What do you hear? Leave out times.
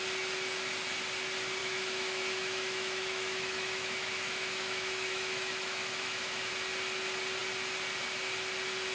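Hand-sanding the lacquered finish of a guitar neck with sandpaper, in steady back-and-forth strokes.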